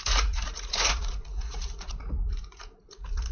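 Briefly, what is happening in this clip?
Foil trading-card pack wrappers crinkling and tearing as they are ripped open and handled, with the cards inside shuffled; irregular bursts of crackling with short pauses between them.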